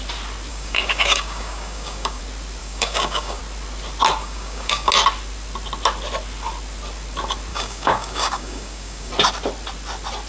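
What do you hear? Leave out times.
Irregular light metallic clicks and taps as a spanner and small steel parts are handled while setting up a spin indexer on a milling machine.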